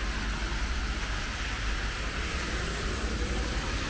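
Steady city traffic on rain-wet streets: an even tyre hiss over a low rumble.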